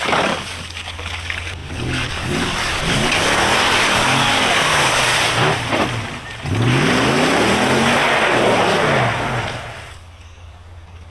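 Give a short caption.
A rush of splashing mud opens the clip.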